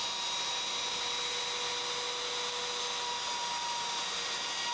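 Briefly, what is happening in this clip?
Makita trim router starting up.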